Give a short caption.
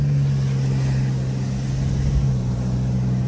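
Ford Ranger Raptor's 3.0-litre twin-turbo V6 petrol engine pulling steadily while driving on sand.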